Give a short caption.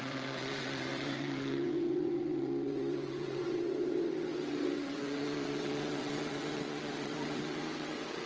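BMW E91 335xi running in gear with the rear wheel spinning freely, giving a steady droning hum of several level tones over engine and exhaust noise. The drone is the rolling noise of a failing right rear wheel bearing.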